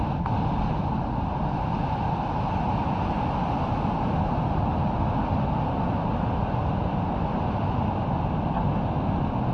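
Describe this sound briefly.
Surf washing in and out around concrete pier pilings: a steady, unbroken rush of water with a deep rumble underneath.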